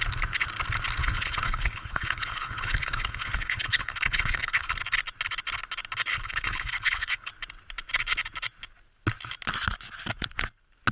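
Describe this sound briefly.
Mountain bike descending a rocky singletrack fast: tyres rattling and crunching over stones, the bike clattering, and wind buffeting the camera microphone with a heavy low rumble.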